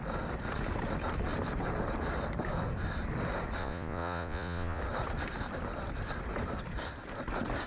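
Mountain bike descending fast over rough dirt and rock: tyres rumbling, with the chain and frame rattling and wind buffeting the microphone. Sharp knocks from hits on the trail come here and there, the loudest near the end.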